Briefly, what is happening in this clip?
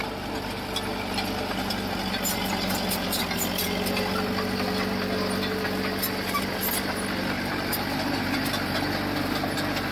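Diesel engine of heavy construction machinery running steadily.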